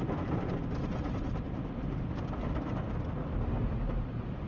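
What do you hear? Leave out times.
Automatic car wash heard from inside a car's cabin: water and soap spraying over the body and glass over a steady low rumble of the wash machinery.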